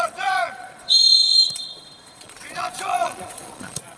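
Referee's whistle blown once, a single short, steady, shrill blast about a second in, signalling the second-half kickoff. Voices shout on the pitch just before and about two seconds after it.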